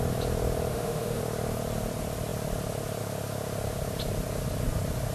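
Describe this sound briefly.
ACA P-10 single-tone outdoor warning siren giving a steady tone that fades away gradually, over a low rumble.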